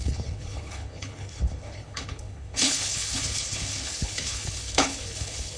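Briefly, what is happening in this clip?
Thin batter crepe (choi roti) on a hot iron tawa. A few light taps and scrapes of a steel spatula.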